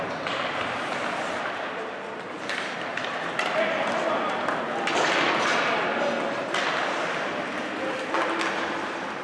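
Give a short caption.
Ice hockey play in a rink: repeated sharp knocks of pucks and sticks on the boards and ice, with voices shouting from the players and the bench.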